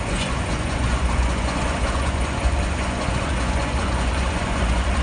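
Twin diesel engines of a British Rail Class 42 Warship diesel-hydraulic locomotive, D832 'Onslaught', running with a deep, steady rumble as the locomotive draws slowly along the platform. The rumble swells and eases every second or so.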